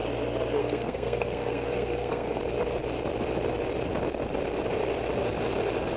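Honda Silver Wing's engine running steadily while riding at a constant speed, mixed with wind and road noise.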